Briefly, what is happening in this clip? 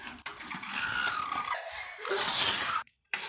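A toy car and a corded computer mouse pushed by hand over a tiled floor, rolling and scraping. The noise breaks off abruptly a few times where the shots change.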